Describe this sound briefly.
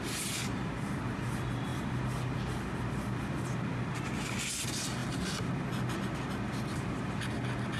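Black permanent marker scratching on sketchbook paper in short strokes.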